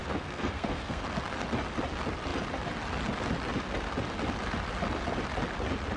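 Loaded container freight wagons rolling steadily past close by in heavy rain: a continuous low rumble with rain falling over it.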